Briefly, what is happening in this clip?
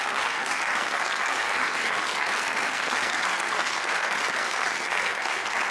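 Audience applauding, a dense and steady clapping that keeps up without letting off.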